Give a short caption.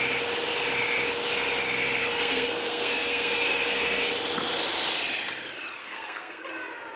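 Table saw running and ripping a thin strip off the rounded edge of a wooden frame piece to leave a square edge, a steady hum under the rasp of the blade in the wood.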